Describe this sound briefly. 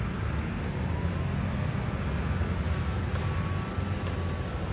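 Lonking wheel loader's diesel engine running under load as it digs into and lifts a bucket of sand.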